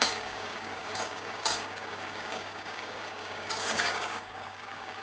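A metal spatula stirring boiling chopped jackfruit in a metal pot. It clinks sharply against the pot a few times in the first two seconds, then scrapes more loudly around the four-second mark, over a steady hiss from the boiling pot.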